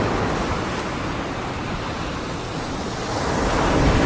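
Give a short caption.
Sea surf breaking on a beach.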